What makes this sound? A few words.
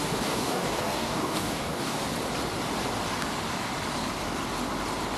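rain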